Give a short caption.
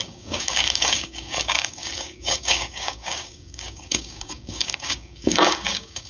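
Homemade fluffy slime being stretched and kneaded in the hands: a run of irregular sticky crackles and tearing sounds as the slime, still somewhat sticky, pulls apart.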